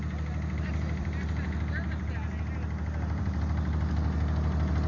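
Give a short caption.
1930s White Superpower truck tractor's engine idling steadily, freshly started for the first time in 30 years.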